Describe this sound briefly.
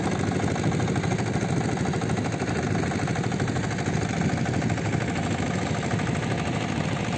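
Two open, deck-mounted engines of a jukung outrigger fishing boat running steadily under way, a fast, even knocking that keeps one speed.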